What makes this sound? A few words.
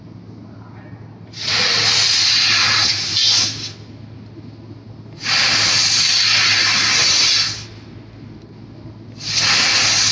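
laser cutter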